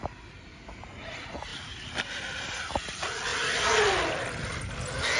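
Traxxas Sledge RC monster truck's brushless electric motor whining and its tyres rushing on concrete. The sound swells about three seconds in with a falling whine, and there is a single sharp knock about two seconds in.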